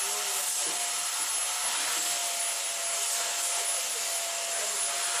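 Vacuum cleaner running steadily with a thin whine while its hose brush is drawn over a cat's fur. A few brief louder rushes of air come through as the nozzle is stroked along.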